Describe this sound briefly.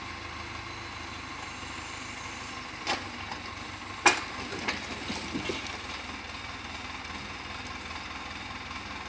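Tractor engine running steadily, powering the hydraulic crane of a timber trailer. Every so often the grapple's load of pine poles knocks together, a single sharp wooden knock.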